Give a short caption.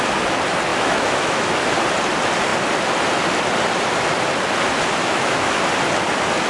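River rapids rushing over rocks, a steady, unbroken noise of white water.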